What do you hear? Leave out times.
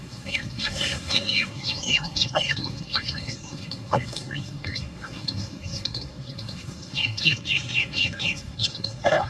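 Grey francolins chirping as they forage: many short high chirps, a few quick trills of repeated notes, and now and then a brief falling call.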